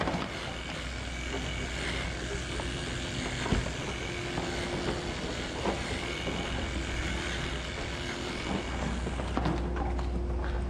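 Electric clippers buzzing steadily as they trim the hair of a cow's tail switch, stopping a couple of seconds before the end. A low steady hum runs underneath, with a few sharp knocks.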